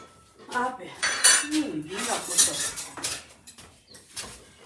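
Stainless steel kitchen utensils clattering and clinking as they are handled on a shelf, with a ringing clink about a second in and a busier run of clatter in the middle.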